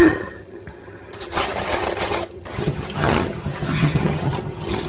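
A short knock right at the start, then cardboard and wrapping paper rustling and crinkling as a subscription box and its wrapped contents are handled.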